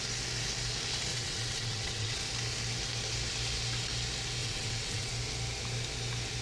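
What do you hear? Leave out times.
Squid and vegetables sizzling in a nonstick frying pan as they are stir-fried with wooden chopsticks, over a steady low hum. A few sharp clacks of utensils against the pan stand out.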